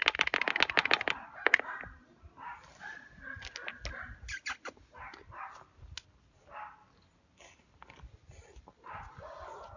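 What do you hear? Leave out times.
Pug puppy making short whimpers and small yips.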